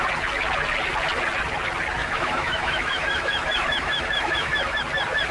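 A bird calling a rapid run of short, evenly spaced chirps, about five a second, starting about two and a half seconds in and stopping shortly before the end. Under it is the steady hiss of an old film soundtrack.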